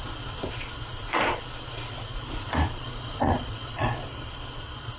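Butter starting to melt in a hot nonstick frying pan, giving four short sharp pops spread over a few seconds, after a soft low thump near the start.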